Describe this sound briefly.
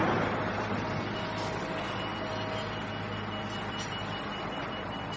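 Road noise heard from inside a moving car: a steady hum of engine and tyres.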